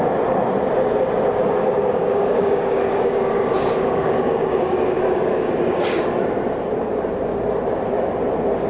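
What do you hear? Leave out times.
Hanzomon Line subway train running through a tunnel, heard inside the passenger car.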